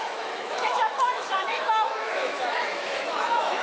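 Crowd chatter with several voices calling out, overlapping, in a large hall.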